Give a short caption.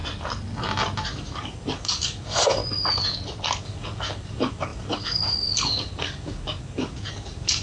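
Close-up chewing and crunching of rice with crisp fried bitter gourd, eaten by hand, full of small irregular clicks.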